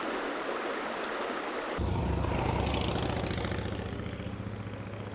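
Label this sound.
motorcycle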